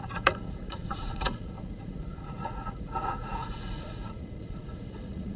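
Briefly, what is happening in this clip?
Paper and tape being pressed and rubbed down onto a board by hand.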